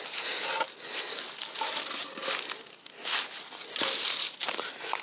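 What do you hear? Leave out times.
Dry leaves and wood rustling and crackling as sticks are handled and pulled from a log pile, with a few sharp knocks of wood.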